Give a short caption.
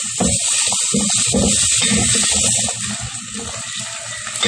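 Garlic, onion, ginger and tomato sizzling as they sauté in a little oil in a stainless steel pot.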